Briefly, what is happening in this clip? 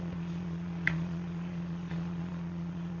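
A steady low drone runs underneath, with a handful of light clicks and taps from hands handling a switched-off Makita electric hand planer's metal base plates and blade drum as its blades are set.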